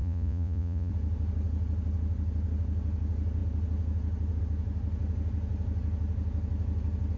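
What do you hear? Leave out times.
Off-road vehicle's engine running steadily at low revs as it crawls slowly over rock, a loud low drone.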